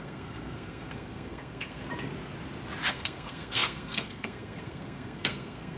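Steel brake rotor being worked onto the hub and wheel studs of a rear axle: a handful of separate light metallic clinks, the sharpest near the end.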